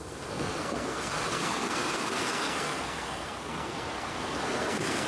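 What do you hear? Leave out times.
Small waves breaking and washing onto the shore.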